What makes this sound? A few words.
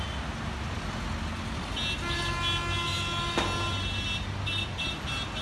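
traffic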